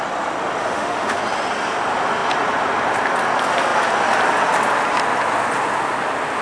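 A vehicle passing, its noise gradually rising to a peak about halfway through and then easing off, with a few faint clicks.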